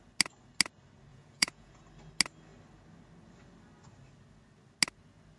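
Computer mouse button clicked five times, each a short sharp click: two close together about half a second in, two more spaced about a second apart after that, and a last one near the end.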